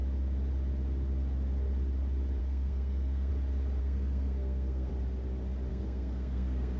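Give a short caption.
Cessna 152's four-cylinder Lycoming piston engine and propeller droning steadily, heard inside the small cabin in flight.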